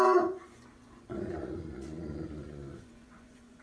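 Bloodhound baying: one loud, deep-pitched call that breaks off about half a second in, followed by a quieter low rumble lasting about two seconds. It is the young dog's protective, aggressive reaction to new people.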